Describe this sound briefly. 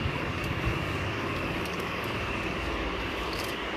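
A steady, even background noise with a faint hum in it, while hands swish small anchovies around in a clay pot of water.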